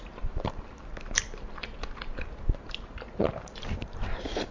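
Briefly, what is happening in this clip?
A person chewing and biting raw salmon slices topped with fish roe, close to a clip-on microphone: irregular wet smacks and sharp clicks of mouth sounds.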